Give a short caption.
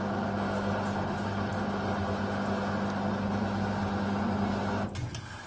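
Asko 12605 front-loading washing machine running between rinse stages.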